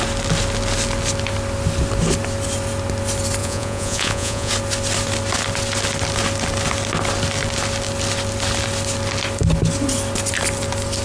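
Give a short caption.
Hands crushing and crumbling reformed gym chalk: soft crunches and crackles of chalk and powder breaking and sifting between the fingers.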